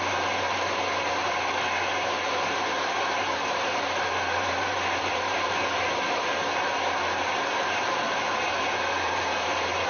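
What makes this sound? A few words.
hair dryer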